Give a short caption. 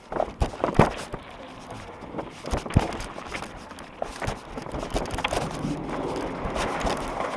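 Mountain bike rattling and clattering over cobblestones, with many irregular clicks and knocks from the bike's frame and its handlebar-mounted map board.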